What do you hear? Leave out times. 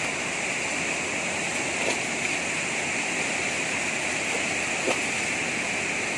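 Fast brown river water rushing over rocks at a waterfall, a steady noise throughout.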